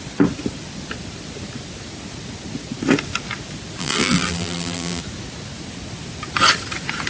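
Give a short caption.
Plastic CD jewel case being handled.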